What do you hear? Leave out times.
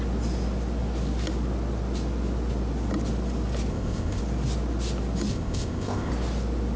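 Chinese ink brush dabbing and stroking on unsized Xuan rice paper.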